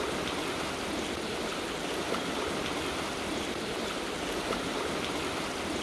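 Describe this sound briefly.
Steady, even rush of a fast-flowing river and waterfall, water running continuously with no breaks.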